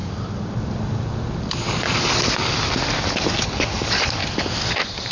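Homemade duct-taped smoke grenade burning after ignition: a steady rushing hiss that builds in level, with scattered sharp crackles and pops.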